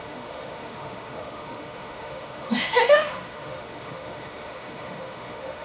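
A woman's short laugh about three seconds in, rising in pitch, over faint steady room noise.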